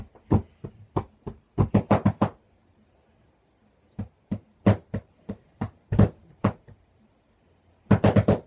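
Drumsticks striking practice pillows in a simple beat: sharp clicking strikes in short, uneven groups, with a pause in the middle and a quick flurry of about five hits near the end.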